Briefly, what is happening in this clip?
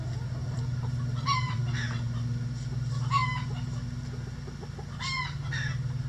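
Chickens clucking.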